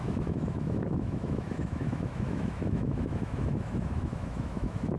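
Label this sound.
wind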